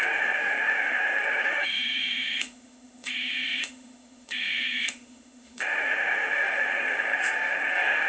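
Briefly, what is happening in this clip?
Receiver hiss and band noise from an Icom HF transceiver's speaker. It changes character and cuts out briefly several times, in clusters of three short dropouts, as the radio is stepped from band to band.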